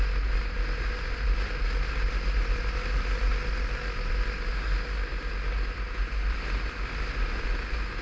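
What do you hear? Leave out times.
Motorcycle cruising at a steady speed, heard from a helmet-mounted camera: heavy wind rumble on the microphone over a steady, unchanging engine note.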